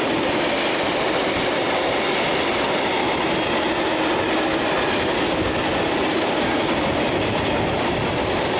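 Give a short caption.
Freight train of hopper wagons passing at speed, with a steady rolling rumble of wheels on rail.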